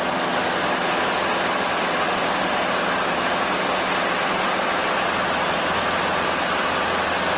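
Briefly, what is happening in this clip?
Small high-wing propeller airplane's engine running steadily, heard from inside the cabin as an even, unchanging noise with a few steady hums.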